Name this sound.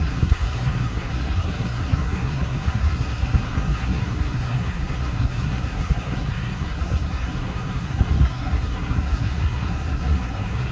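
vehicle engine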